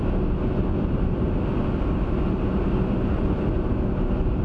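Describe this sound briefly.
A car cruising at highway speed, heard from inside the cabin: a steady rumble of road and tyre noise with engine hum.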